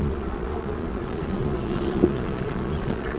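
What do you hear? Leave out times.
Honey bee colony humming steadily over an open hive.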